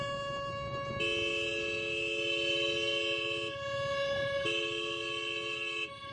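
Vehicle horns: one horn held on one steady note for about seven seconds, with a second, lower-pitched horn sounding twice over it.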